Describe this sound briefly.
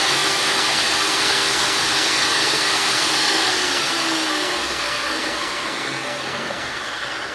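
Craftsman 21807 10-inch table saw running at full speed with a loud, steady whine as a melamine-faced particleboard panel is cut.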